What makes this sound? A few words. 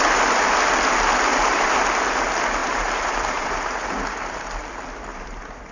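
audience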